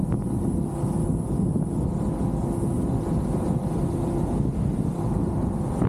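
Wind buffeting the microphone in an open-top Jeep on the move, over a steady low rumble of road and engine noise with a faint steady whine. A short sharp click about five and a half seconds in.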